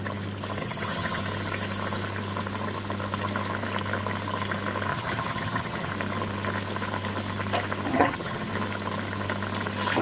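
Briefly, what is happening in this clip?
Bread sweets sizzling steadily as they deep-fry in hot oil and ghee in an aluminium kadai. A slotted spatula makes occasional short clicks against the pan as it turns them.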